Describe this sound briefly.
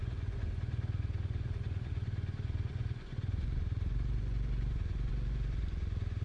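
BMW R1200GS Adventure's liquid-cooled boxer twin running on the move, under heavy, steady wind rumble on the microphone, with some clatter.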